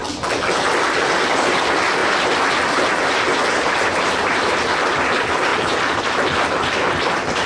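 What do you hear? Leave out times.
Audience applauding.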